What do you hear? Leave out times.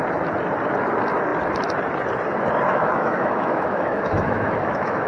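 Steady rolling rumble of a model train's wheels on the track, picked up close by a camera riding on a flat wagon.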